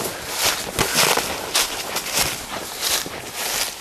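Footsteps of a person walking through dense fern undergrowth: irregular steps with rustling, growing fainter as the walker moves away.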